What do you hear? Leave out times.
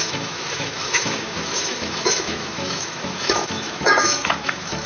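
Raw rice poured from a glass bowl into hot butter-and-oil tempering in a metal pot, the fat sizzling steadily as the grains land. A wooden spoon scrapes the rice out, with many sharp clicks and knocks against the bowl and pot.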